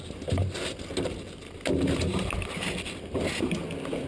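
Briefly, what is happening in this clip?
Muffled work sounds aboard a small fishing boat while a gillnet is picked: irregular knocks and clatter over a low rumble.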